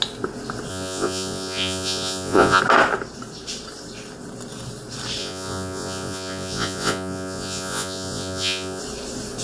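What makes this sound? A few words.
spoon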